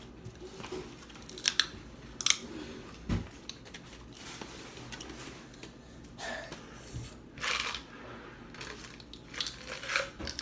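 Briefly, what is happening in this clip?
Close-up eating sounds: shells of boiled shrimp being peeled and cracked by hand, with chewing. The crackles are irregular.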